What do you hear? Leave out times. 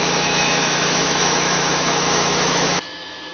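Homemade bandsaw sawmill, driven by a 22 horsepower V-twin engine, running loud and steady.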